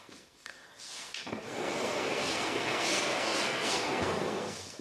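A chest of drawers being pushed across a wooden floor: a knock, then a long scraping slide that comes in surges and fades out near the end.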